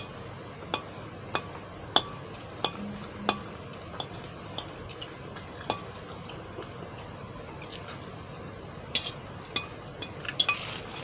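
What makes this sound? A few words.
cutlery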